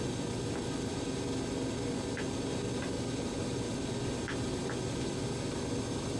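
Steady low background hum with about six faint, light ticks scattered irregularly through it.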